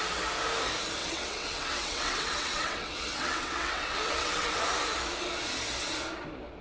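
Micro RC drift cars' small electric motors whining, the pitch rising and falling with throttle, over a steady hiss. The sound fades out about six seconds in.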